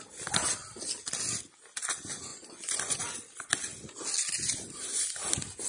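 Footsteps crunching through deep snow in irregular strokes, with twigs and brush rustling against the walker.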